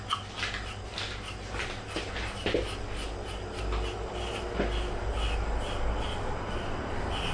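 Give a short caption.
Grooming brush stroking through a cat's fur.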